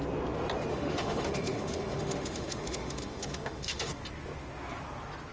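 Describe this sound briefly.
Small scattered clicks and taps of screws and fittings being handled and set into a carbon-fibre RC helicopter frame.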